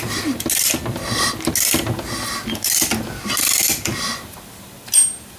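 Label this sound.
ratchet wrench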